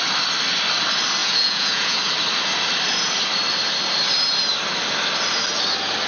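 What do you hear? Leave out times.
Coast Guard helicopter running on the ground with its rotor turning: a loud, steady turbine rush with a thin high whine.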